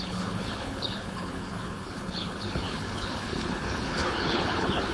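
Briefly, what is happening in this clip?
Outdoor ambience.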